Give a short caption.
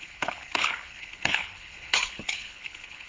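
Sword-and-shield sparring: sword blows striking kite shields, about ten sharp knocks at an uneven pace.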